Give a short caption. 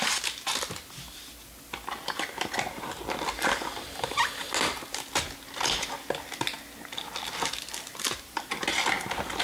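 Trading cards being handled and sorted by hand: soft, irregular clicks and rustles of card stock sliding together, with some crinkling of packaging.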